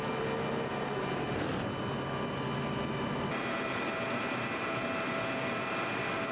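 M1A2 SEP v2 Abrams tank's gas turbine engine running, a steady jet-like whine over a loud rush. The mix of whining tones changes suddenly about three and a half seconds in.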